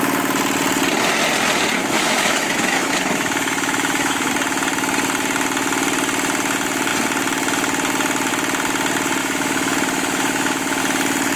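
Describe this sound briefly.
Single-cylinder diesel engine of a concrete block machine running steadily at a fast idle.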